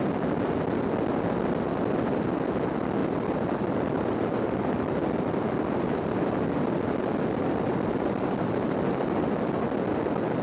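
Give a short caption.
Aircraft in flight: a steady, unbroken noise of engines and rushing air, with wind on the microphone.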